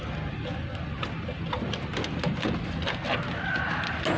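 Scattered light clicks and taps of hands handling wiring and small parts in a car's engine bay, with one sharper click about four seconds in.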